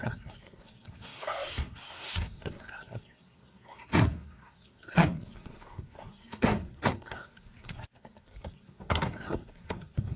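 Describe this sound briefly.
Timber planks being handled and fixed to a wall frame on a plank floor: irregular wooden knocks and thuds, some sharp and loud.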